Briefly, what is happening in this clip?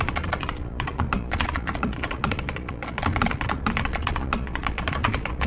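Typing on a Lychee G66 Pro mechanical keyboard with stock Holy Cattle tactile switches, XDA keycaps and a PE foam and tempest tape mod.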